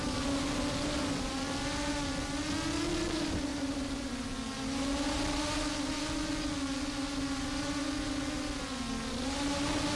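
Brushless motors and propellers of an FPV quadcopter, recorded by the action camera on board: a steady whine whose pitch rises and falls with the throttle, dipping about four seconds in and again near the end, over a rough rushing noise.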